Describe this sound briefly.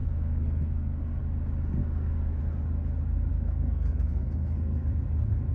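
A steady low vehicle rumble.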